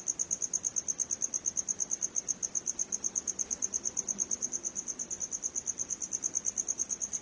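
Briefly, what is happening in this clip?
Crickets chirping.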